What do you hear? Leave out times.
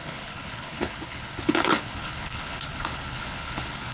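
Plastic shrink wrap being torn and crinkled off a boxed album, with scattered sharp clicks and taps from handling.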